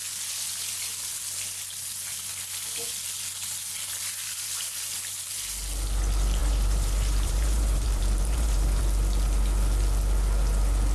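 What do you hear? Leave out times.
Breaded chicken pieces deep-frying in hot oil in a frying pan: a dense, steady crackling sizzle.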